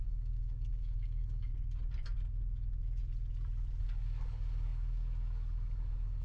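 Car engine running steadily at low speed, a low hum, as the vehicle reverses a boat trailer down a launch ramp, heard from inside the open rear cargo area.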